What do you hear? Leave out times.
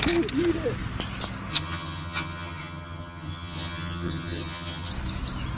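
Low steady hum of a boat motor.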